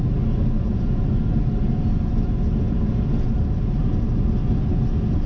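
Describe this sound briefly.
Car driving at a steady speed: a constant low rumble of tyre and engine noise with a steady hum, unchanging throughout.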